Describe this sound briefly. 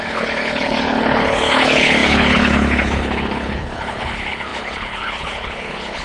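A motor vehicle passes close by.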